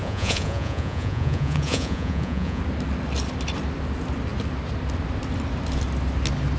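A truck engine idling steadily with a low hum, and several short, sharp metallic clinks from a lineman's climbing gear and tool belt as he climbs a wooden utility pole.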